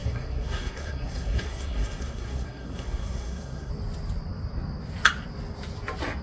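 Paint roller working thick terrazzo paint over a concrete floor, with a faint steady high tone in the background; a sharp click about five seconds in and a smaller one about a second later.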